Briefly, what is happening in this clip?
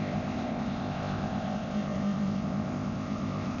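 Claas Lexion 740 combine harvester cutting wheat.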